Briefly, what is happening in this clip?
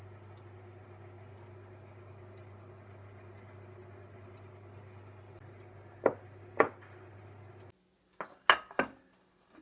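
A kitchen appliance hums steadily and low.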